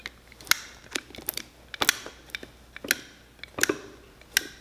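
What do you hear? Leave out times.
A utility knife and a pick cutting and prying the heat-fused sole off a Dr. Martens boot's welt. The sound is an irregular run of sharp clicks, snaps and scrapes as the sole tears away.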